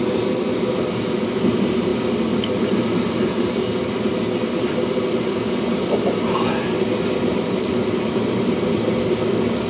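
Steady running noise inside a moving passenger train carriage: a low, even rumble of the wheels on the track, with a faint high whine that fades out about six and a half seconds in.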